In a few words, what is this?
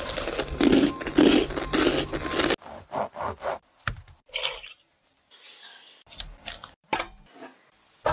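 toast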